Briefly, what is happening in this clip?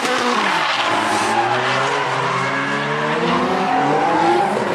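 Drift cars sliding through a corner: engines revving hard, their pitch rising and falling over and over, over a continuous hiss and squeal of tyres spinning and sliding sideways.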